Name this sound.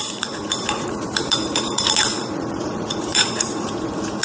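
chopsticks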